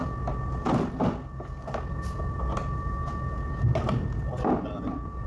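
Hollow knocks and clunks of a detached bus front corner panel being handled and set down on a concrete floor: two about half a second in, then three more in quick succession past the middle. Underneath runs a steady low hum with a thin, steady high whine.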